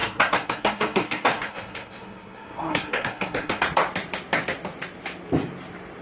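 A barber's hands rapidly slapping and tapping a customer's head during a head massage. The strokes are sharp and come about six or seven a second, in two runs: the second begins about two and a half seconds in, and a single last slap follows near six seconds.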